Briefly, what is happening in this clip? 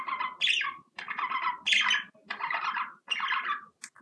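Budgerigar chatter.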